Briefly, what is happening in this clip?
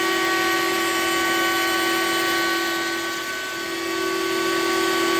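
Table-mounted router spinning a bearing-guided bit, cutting around the edge of a wooden guitar body and throwing off shavings. It makes a loud, steady high whine.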